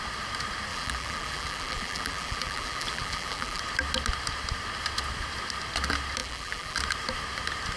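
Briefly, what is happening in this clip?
Raindrops striking the camera's waterproof housing: irregular sharp taps and ticks, some with a dull thud, heard from inside the case, over a steady hiss of rain.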